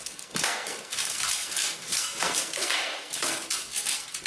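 Rattan swords striking shields, helms and plate armour in a bout of armoured combat: an irregular run of sharp clacks and thuds that starts about half a second in.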